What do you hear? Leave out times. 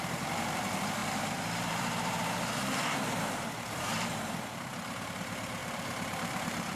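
John Deere 5100E tractor's four-cylinder turbo diesel engine running as the tractor drives, the engine note shifting now and then.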